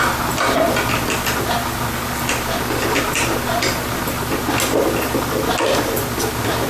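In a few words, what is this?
clock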